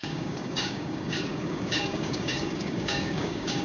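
Wind buffeting the microphone in a steady rumble, with yacht rigging knocking and ringing against masts about six times, roughly every half second or so.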